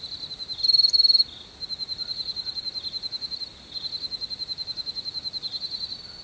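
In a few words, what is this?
insects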